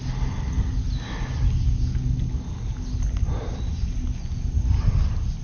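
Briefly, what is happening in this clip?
Insects trilling in rapid pulses over a steady high drone.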